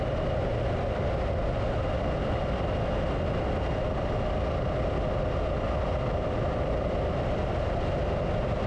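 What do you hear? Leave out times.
Harley-Davidson Pan America's Revolution Max 1250 V-twin running at a steady speed while the bike is ridden, with a constant low rumble and no change in revs.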